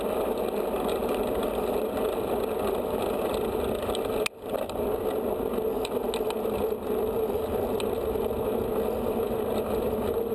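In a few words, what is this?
wind noise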